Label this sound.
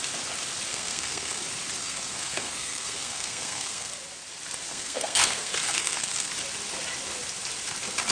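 hiss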